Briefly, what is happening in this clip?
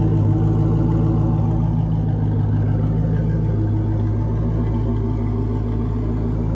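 A 2000 Pontiac Firebird Trans Am's LS1 5.7-litre V8 idling steadily through an SLP LM1 exhaust as it warms up after a cold start.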